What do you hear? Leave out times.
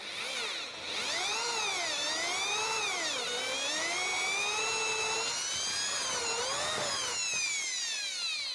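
Electric hand drill drilling out a broken fuel-rail bolt in an engine cylinder head.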